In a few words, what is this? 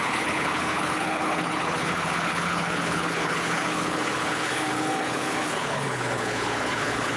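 tractor engine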